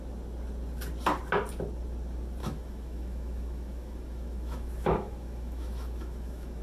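Kitchen knives knocking on a cutting board and plate while ripe persimmons are cut up: a few short, sharp knocks, a quick group about a second in and the loudest about four and a half seconds in.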